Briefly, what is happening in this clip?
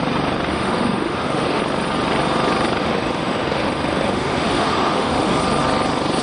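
US Coast Guard MH-65 Dolphin (Eurocopter AS365 Dauphin variant), a twin-engined helicopter with its rotors turning close by. It makes a loud, steady whine with several held tones over dense rotor and engine noise.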